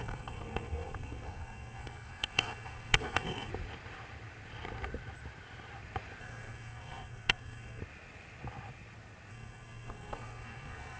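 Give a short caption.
Wind rushing steadily over the microphone of a camera mounted on a tandem paraglider during takeoff and flight.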